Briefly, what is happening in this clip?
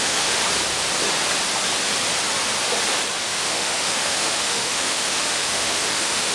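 Kozjak waterfall and the stream below it rushing: a steady, even hiss of falling and running water.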